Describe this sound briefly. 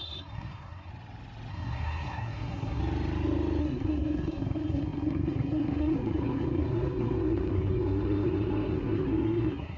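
Vehicle engine running on the move.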